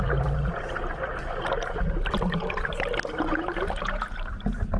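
Water gurgling and sloshing, heard underwater, as a hooked marlin is released at the surface. A low steady hum stops about a second in, followed by scattered clicks and splashes as the water is churned into bubbles.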